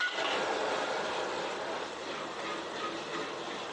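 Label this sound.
wok spatula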